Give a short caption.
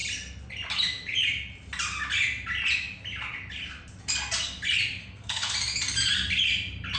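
Budgerigars chattering: a fast, unbroken run of short chirps and squawks.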